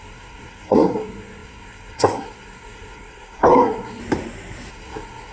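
Metal tools and parts being set down on a steel workbench: two sharp knocks with a short ring, about half a second in and past the middle, and a couple of lighter clinks between and after them.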